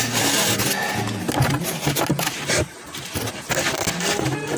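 A screwdriver scraping and clicking against the metal parts inside an opened single-needle sewing machine head during disassembly. The scraping is irregular, with a few sharp knocks spread through it.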